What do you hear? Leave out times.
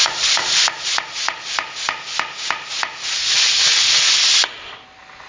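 Homemade pneumatic power hammer, a hydraulic cylinder run on compressed air through Arduino-controlled valves, cycling its ram. Compressed air exhausts from the valves in a loud, rapidly pulsing hiss with every stroke.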